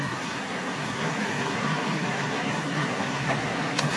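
A steady low mechanical hum of room background noise, like a running fan or air conditioner. A faint click comes near the end.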